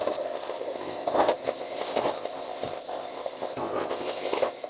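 Plastic toy jeep's wheels rolling over rough concrete as it is pushed along by hand, a continuous rattle and scrape that stops suddenly at the end.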